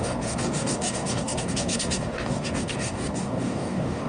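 A hand rubbing cream into the skin of a forearm close to the microphone: a quick run of short swishing strokes, several a second, with a couple of sharper ticks about halfway through.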